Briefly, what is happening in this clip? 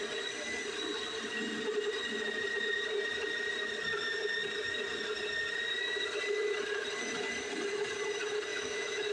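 Homemade micro metal lathe's small DC motor, run from a variac at about 12 to 13 volts, whining steadily.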